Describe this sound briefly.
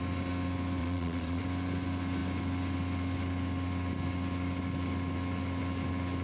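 Ski boat's engine running steadily at towing speed, heard from aboard the boat, with an even hum and rushing wash.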